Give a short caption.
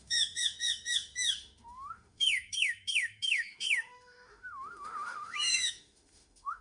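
Indian ringneck parakeets squawking in quick runs of four to six shrill notes, run after run with short pauses between.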